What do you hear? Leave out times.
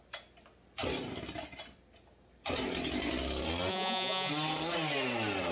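Husqvarna 272XP two-stroke chainsaw, which has no decompression valve, pull-started with its rebuilt recoil starter: several quick rope pulls.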